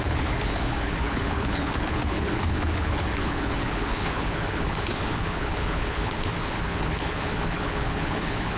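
Computer keyboard typing: scattered, irregular key clicks over a steady low background hum.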